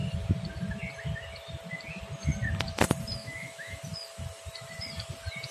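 Outdoor trackside ambience: a gusty low rumble of wind on the microphone, with small birds chirping throughout and a faint steady tone underneath. One sharp click about two and a half seconds in.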